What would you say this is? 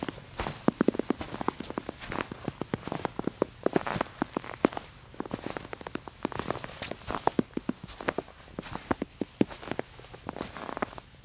Sound effects > Human sounds and actions
Walking in fresh snow Recorded with Zoom H5 Studio and FEL Clippy microphone
foot, step